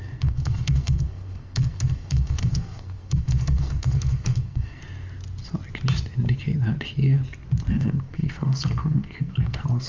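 Typing on a computer keyboard: irregular runs of keystroke clicks broken by short pauses.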